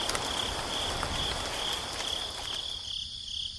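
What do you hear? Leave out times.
Steady rain with crickets chirping in a quick pulsing rhythm.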